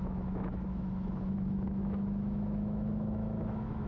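A 2000 Chevrolet Corvette C5's LS1 V8 running through a MagnaFlow exhaust as the car cruises, a steady drone heard from inside the car. Its pitch rises a little about one and a half seconds in and then holds.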